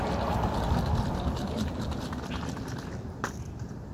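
Paint-tinted water sloshing inside a plastic spray bottle as it is shaken, dying away over about three seconds, with a single sharp click near the end.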